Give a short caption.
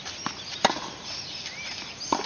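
Tennis ball struck back and forth in a steady groundstroke rally.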